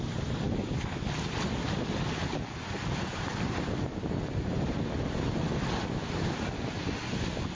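Small sea waves breaking and washing up a sandy beach at the water's edge, a continuous surf rush with no letup, under a heavy low rumble of wind buffeting the microphone.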